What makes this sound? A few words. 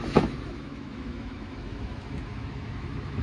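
room noise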